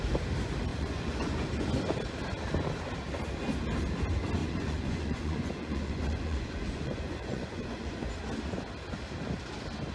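Freight train's hopper wagons rolling past, wheels running steadily on the rails.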